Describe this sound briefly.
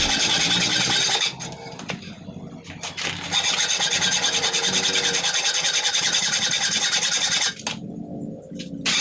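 Hacksaw cutting through a metal motorcycle brake master cylinder clamped in a vise, in fast back-and-forth rasping strokes.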